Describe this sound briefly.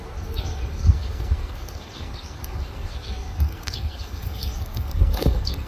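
Outdoor ambience of scattered high, short chirps from small birds, with occasional low thumps and rustles from a person moving over dry ground and handling a camera tripod.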